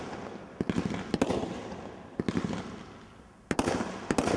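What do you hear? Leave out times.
Brothers Pyrotechnics 'Bang' 19-shot Category 3 combination Roman candle firing.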